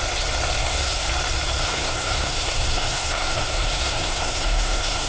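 Chopped red onion sizzling steadily in hot oil in a pot, just added over fennel seeds, bay leaf and cardamom.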